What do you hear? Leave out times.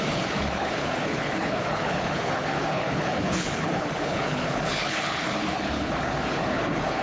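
Restored Victorian steam beam engine running slowly.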